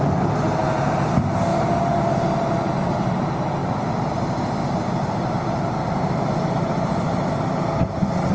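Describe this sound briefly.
Liebherr 926 crawler excavator's diesel engine running steadily under load, with a wavering hydraulic whine over it as the machine slews and works its bucket in soil.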